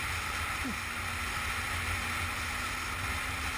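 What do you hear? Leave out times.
Steady wind rush over the microphone of a camera riding on a moving motorcycle, with a motorcycle engine running at a steady pitch underneath.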